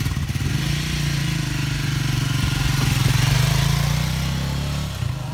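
Triumph motorcycle engine ticking over with an uneven beat, then pulling away: the note steadies and grows louder, then drops off about four and a half seconds in as the bike moves away.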